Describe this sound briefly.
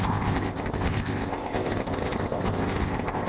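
Steady wind rushing over a bike-mounted GoPro's microphone while riding a road bike, with the rolling noise of the bike underneath. It is loud and unbroken throughout.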